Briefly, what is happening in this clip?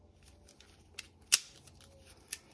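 Old Gardena bypass secateurs, their blade blunt, snipping at a thin twig: a series of short sharp snips and clicks as the blades close.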